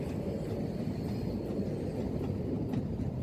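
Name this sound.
steam train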